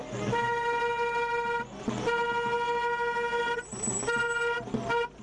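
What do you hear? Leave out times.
A car horn held down in long, steady blasts of one unchanging tone, broken by a few short gaps.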